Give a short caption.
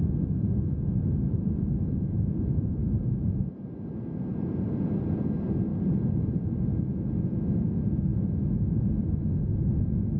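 Boeing 767-300 cabin noise in the climb after takeoff.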